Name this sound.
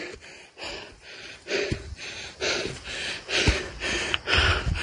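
breathing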